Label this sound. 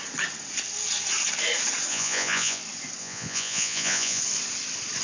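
dog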